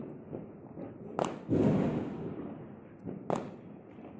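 Diwali firecrackers going off: two sharp bangs about two seconds apart, the first followed by a louder, longer boom, over background voices.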